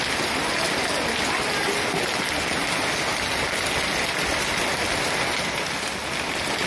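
Heavy rain pouring down steadily: an even hiss of rainfall with scattered clicks of single drops.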